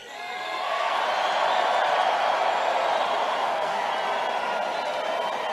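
Large crowd cheering in a gym. The sound swells over the first second, with a few whoops near the start, then holds steady.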